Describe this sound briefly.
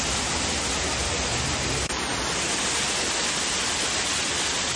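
Steady hiss of heavy rain and flood water on a street.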